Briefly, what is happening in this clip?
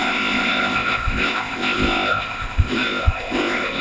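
Honda CR250 two-stroke dirt bike engine being ridden hard.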